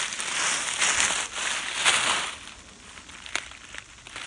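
Footsteps crunching through dry fallen leaves for the first two and a half seconds or so. Then it goes much quieter, with a couple of sharp clicks.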